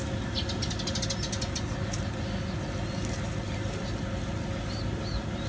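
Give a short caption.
A steady low mechanical hum, like an engine running, holds at an even level throughout. Faint short high chirps and a few small clicks are scattered over it.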